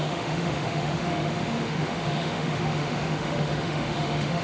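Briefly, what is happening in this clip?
A steady mechanical hum with a low drone and a faint higher tone, and a few faint sharp clicks now and then.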